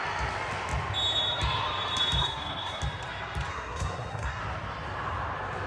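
Volleyball thudding and bouncing several times at irregular intervals, over background crowd chatter.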